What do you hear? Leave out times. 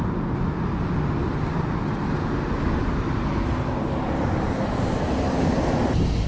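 Steady rumble and hiss of street traffic on wet roads.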